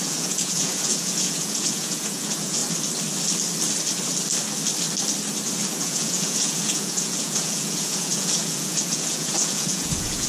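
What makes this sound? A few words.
rain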